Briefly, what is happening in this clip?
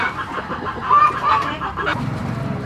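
Poultry clucking and calling repeatedly.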